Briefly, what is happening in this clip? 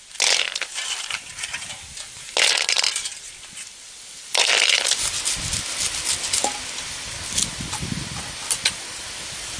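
Snail shells clattering and scraping against a hot iron wok in several short bursts, with a few sharp knocks, as they are tipped in and moved about.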